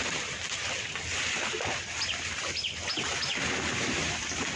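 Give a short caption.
Dry banana leaves rustling and crackling as they are pulled off a leaf-thatched shelter, with many short sharp snaps.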